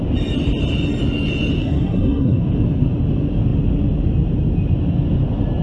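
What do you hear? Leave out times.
Freight train of loaded ethanol tank cars rolling past, a steady rumble of steel wheels on rail.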